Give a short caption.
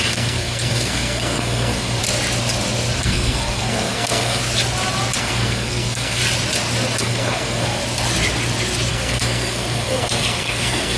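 Handmade tteokgalbi (minced-meat patties) sizzling in oil on a flat stainless-steel griddle, with frequent sharp pops and clicks of a metal spatula turning them.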